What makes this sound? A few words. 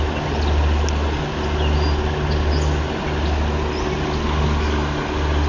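creek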